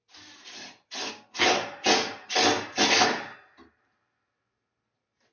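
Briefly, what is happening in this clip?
A hand tool working wood: a few soft strokes.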